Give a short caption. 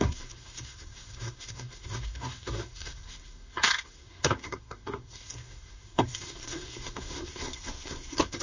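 Irregular metallic clicks, clinks and taps as screws are taken out and metal parts of an Alesis Midiverb effects unit are handled during disassembly.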